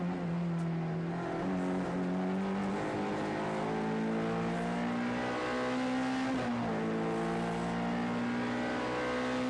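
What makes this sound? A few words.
race car engine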